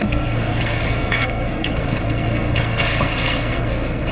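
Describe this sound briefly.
A handheld phone camera being handled and set in place.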